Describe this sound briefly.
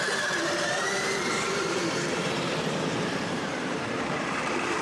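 Electric motors and gearboxes of radio-controlled scale off-road trucks whining as the trucks drive off a start ramp one after another.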